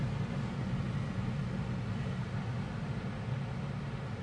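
Steady rush of air streaming over a glider's canopy, heard inside the cockpit in unpowered flight.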